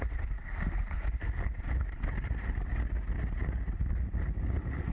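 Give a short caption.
Sled sliding fast down a snowy hill, a loud steady hiss and scrape of the sled over the snow, with wind rumbling on the action camera's microphone.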